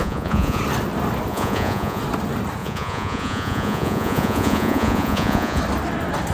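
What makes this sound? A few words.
garage door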